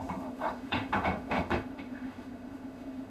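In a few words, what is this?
sausage stuffer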